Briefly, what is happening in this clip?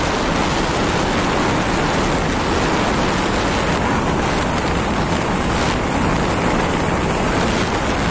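Steady, loud rushing noise of wind buffeting a phone's microphone, with no breaks or changes.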